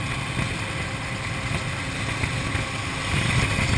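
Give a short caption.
Motorcycle engine running at highway cruising speed, with wind noise on the microphone.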